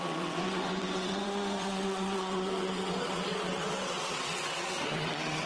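Several mini-truck race engines running together in a pack, their overlapping engine notes drifting up and down in pitch.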